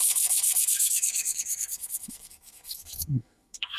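Strip of emery paper pulled back and forth around a steel spindle shaft, shoe-shine style: a fast, rhythmic rasping rub of about eight strokes a second that fades out over the second half. It is smoothing burrs and old vise marks off the shaft so a bearing will slide on.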